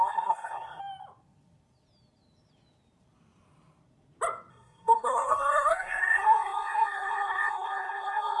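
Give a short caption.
Coyote lone howl made on a hand-held predator howler call: three long howls, each sweeping quickly up to a high held note that sags slightly before breaking off. The first howl is the longest.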